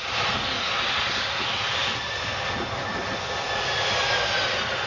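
The four Pratt & Whitney F117 turbofan engines of a C-17 Globemaster III running on the ground while the airlifter manoeuvres on the runway: a steady jet rumble and rush with a high turbine whine slowly falling in pitch. The sound fades in over the first half second.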